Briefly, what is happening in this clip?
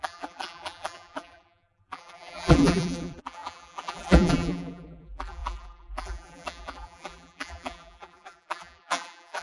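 Hard plastic clicks, taps and knocks from handling a toy RC tractor and its remote control.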